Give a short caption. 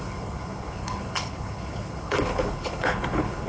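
Hard plastic toy parts clicking and tapping together as they are handled and fitted. A few scattered clicks.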